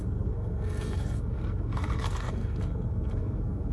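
Steady low rumble of an idling car heard inside its cabin, with two faint short noises about one and two seconds in.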